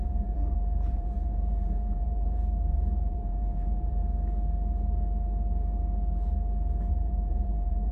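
A steady low hum with a constant faint whine above it, and a few faint soft rustles of clothes being handled.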